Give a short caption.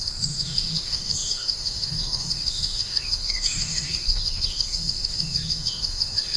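Insects trilling in a steady, rapid, even pulse, the loudest sound throughout, with scattered bird chirps and calls over it.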